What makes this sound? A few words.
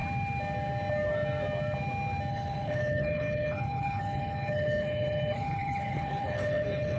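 train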